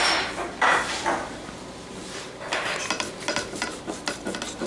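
Carving knife and china plates clinking and knocking while a roast duck is carved and the slices plated: two louder knocks in the first second, then a quick run of light clicks and taps near the end.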